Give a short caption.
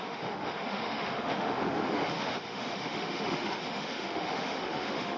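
Wind rushing over the camera microphone of a paraglider in flight: a steady, loud rush of air that swells and eases slightly.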